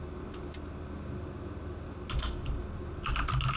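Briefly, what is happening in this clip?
Typing on a computer keyboard in irregular bursts of keystrokes with pauses between them.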